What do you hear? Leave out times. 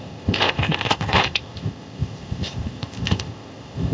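Small plastic doll accessories clicking and rattling as they are handled and picked through in a plastic bin.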